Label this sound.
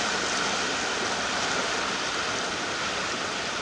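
ocean waves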